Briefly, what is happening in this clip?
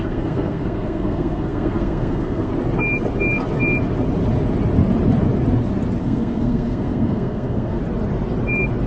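Automatic car-wash air blower rushing over the car, heard from inside the cabin as a steady low rush.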